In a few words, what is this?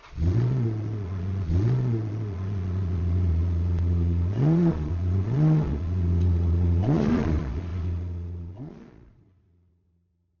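car engine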